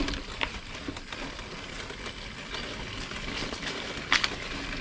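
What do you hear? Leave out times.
Mountain bike rolling over a dirt and dry-leaf trail: continuous tyre crackle and rustle, with sharp clicks and rattles from the bike as it goes over bumps.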